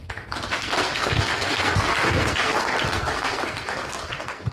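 Audience applauding: many people clapping together, swelling over the first second or two and fading away near the end.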